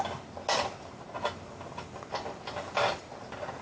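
Russian dwarf hamster eating and handling food inside a clear plastic tunnel: a few faint, irregular clicks.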